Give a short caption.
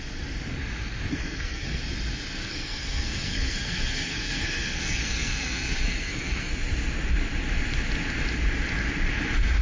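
Skis hissing and scraping over groomed snow on a downhill run, the hiss rising and falling in swells, with low wind buffeting on the microphone.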